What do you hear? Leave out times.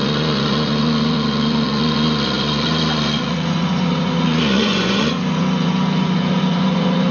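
Hydraulic excavator's diesel engine running steadily.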